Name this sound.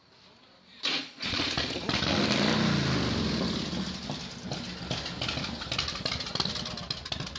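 motorcycle engine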